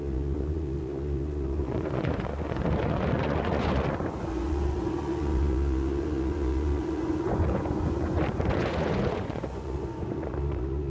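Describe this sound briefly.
Motorboat engine of a High Caliber Customs boat running steadily under way, its pitch stepping up or down a few times as the throttle changes.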